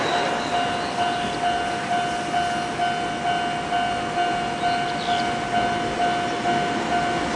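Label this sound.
crossing bell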